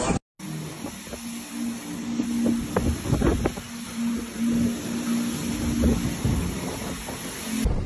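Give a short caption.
Storm wind buffeting a phone microphone, a heavy rumbling noise.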